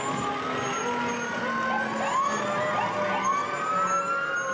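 Several emergency-vehicle sirens sounding at once: overlapping rising and falling wails, with a run of quicker yelping sweeps in the middle, over the hum of the trucks.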